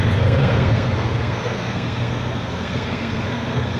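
A steady low rumble, a little louder in the first second.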